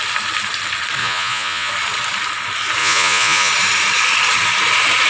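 Hot oil sizzling in a pressure-cooker pot of fried shallots, chillies and curry leaves. The sizzle gets louder about two and a half seconds in as raw chicken pieces are tipped into the oil.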